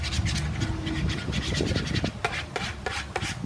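Hand mixing glue and shaving cream in a plastic bowl: a fast, irregular run of short squelching and rubbing clicks, over a steady low rumble of highway traffic.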